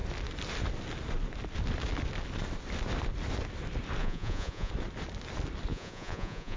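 Skis running through deep powder snow, heard from a jostled camera carried by the skier: a rough rushing noise with many irregular knocks and bumps.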